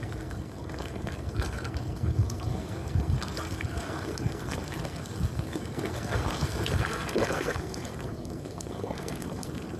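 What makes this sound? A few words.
sea waves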